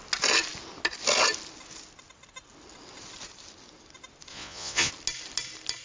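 Small spade scraping through soil and leaf litter twice, then about five sharp taps in quick succession near the end as a small dug-up find is knocked against the spade blade.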